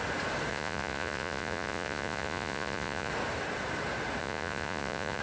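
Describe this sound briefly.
Steady rain falling on trees and garden foliage, an even hiss that holds at one level throughout.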